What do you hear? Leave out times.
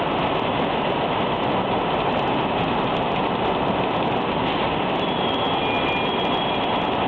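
Loud, steady din of a mineral-water bottling and packing line running: conveyors and machinery clattering and rumbling without a break, with a faint high squeal now and then.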